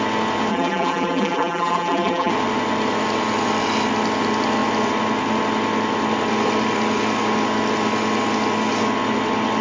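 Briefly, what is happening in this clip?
Belt grinder running with a steel knife blade held against the abrasive belt over the contact wheel: a steady grinding hiss with a ringing whine from the machine.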